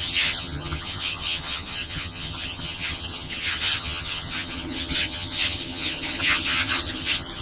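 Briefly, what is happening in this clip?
Hand scrubber rubbing over an Asian elephant's wet trunk skin in quick repeated strokes, with water splashing.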